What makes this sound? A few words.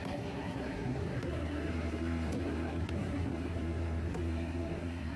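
knife chopping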